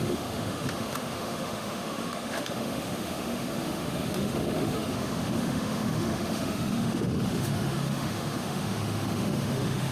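Steady rush of water flowing through a weir's sluice gates, with a few light clicks early on from handling the plastic bottle trap.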